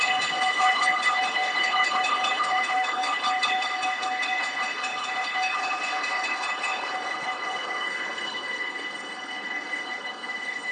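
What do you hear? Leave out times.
Dutch level-crossing warning bells ringing rapidly, several bells at different pitches together, warning of an approaching train as the half-barriers come down.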